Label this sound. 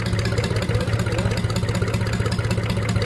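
diesel engine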